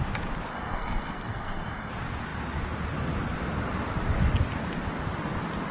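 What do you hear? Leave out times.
Wind buffeting the microphone in irregular low rumbles, with a few sharp clicks.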